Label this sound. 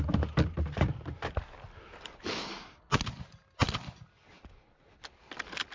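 gunshots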